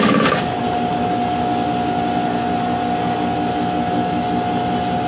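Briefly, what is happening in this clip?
Electric sewing machine running at a steady speed with a constant motor whine, stitching strips of knit fabric into a rug.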